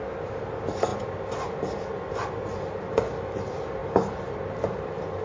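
Wooden spatula stirring and scraping onions and tomatoes sautéing in a non-stick kadai, with a few light knocks of the wood against the pan.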